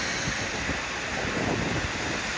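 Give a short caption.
Very heavy rain hissing steadily, about 50 mm an hour.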